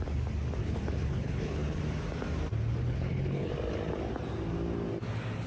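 Street traffic: vehicle engines running, a steady low rumble with cars and scooters nearby.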